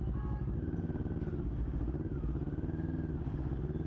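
Motorcycle engine running at low revs in slow traffic, its pitch wavering slightly up and down.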